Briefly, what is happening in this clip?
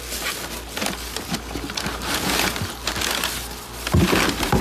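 Bubble wrap crinkling and rustling in irregular bursts as it is pulled off a hard plastic prop, with a few sharper knocks.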